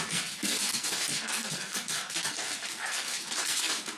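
Two small dogs play-fighting, giving dog vocal sounds over many quick clicks and scuffs of paws on a hardwood floor.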